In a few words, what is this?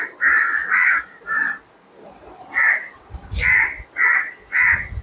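crow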